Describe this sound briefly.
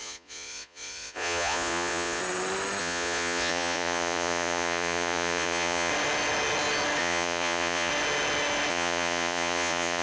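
Electric motor and folding propeller of an FPV model plane, heard from the onboard camera.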